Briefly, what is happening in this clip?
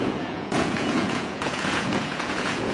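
Fireworks going off.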